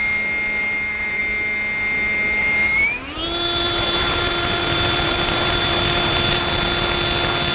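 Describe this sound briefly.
Parkzone F-27Q Stryker's electric motor and pusher propeller running, a steady whine with air rushing past.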